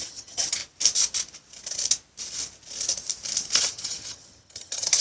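Scissors cutting a sheet of paper: a string of short, crisp snips with brief pauses between them.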